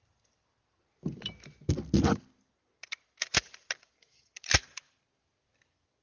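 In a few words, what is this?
rifle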